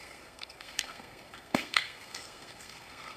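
A few light clicks and knocks from a hand handling a BSA Ultra CLX air rifle, with the sharpest knock about one and a half seconds in.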